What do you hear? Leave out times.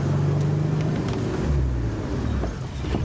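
Off-road 4x4's engine pulling on a trail climb.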